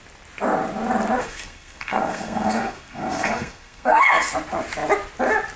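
Puppies play-fighting: a run of growls, each about half a second to a second long, then a sharp high yelp about four seconds in, the loudest sound, then shorter choppy growls.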